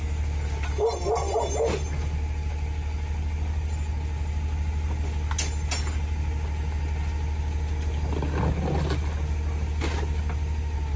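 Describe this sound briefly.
CNG rear-loader garbage truck engine idling steadily, with scattered knocks and thuds as trash bags, boxes and bins are thrown into the rear hopper.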